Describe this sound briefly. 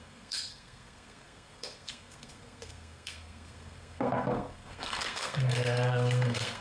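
Small sharp metal clicks from a folding camping utensil set (spoon, fork, can opener and knife) being worked in the hands: a few single clicks.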